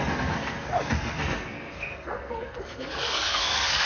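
Small electric RC toy car's motor whirring as it drives across carpet, growing louder over the last second as it nears the camera.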